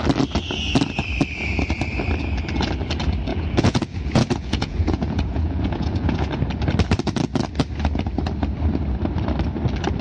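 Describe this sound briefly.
Fireworks display: a dense, continuous barrage of bangs and crackles over a steady low rumble.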